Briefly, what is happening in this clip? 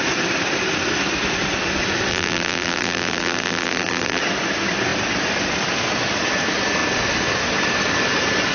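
Robowash touchless car wash spraying foam onto a car: a steady hiss of spray with the machine's pump running.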